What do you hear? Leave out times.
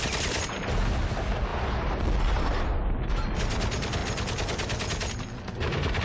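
Several long bursts of rapid machine-gun fire, with a deep rumble running underneath.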